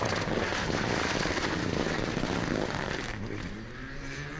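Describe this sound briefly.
Rally cars at full speed on a stage, engines revving up through the gears with the pitch climbing and dropping at each shift.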